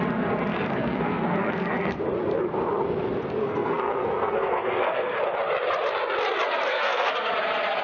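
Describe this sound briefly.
F-16V Viper fighter jet's engine running hard, with the afterburner lit, during a display pass overhead.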